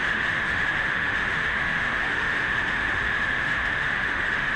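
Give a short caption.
Motorcycle on the move: a loud, steady rush of wind and riding noise on the onboard microphone.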